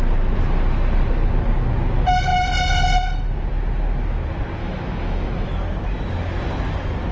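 Steady low engine and road rumble of a local bus on the move, heard from inside, with one vehicle horn blast about a second long starting a little over two seconds in.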